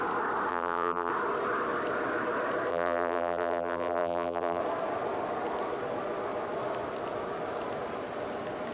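G scale model freight cars rolling past on garden railroad track: a steady rolling noise with a run of light, quick clicks as the wheels cross the rail joints. It eases a little in the last few seconds.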